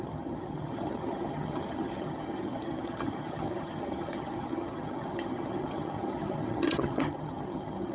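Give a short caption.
Pot of tomato and lemongrass broth heating on the stove under a steady low background, broken by scattered clicks and knocks of chopsticks against the metal pot.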